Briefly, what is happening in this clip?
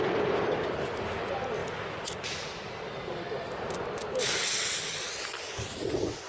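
Firecrackers going off in a street.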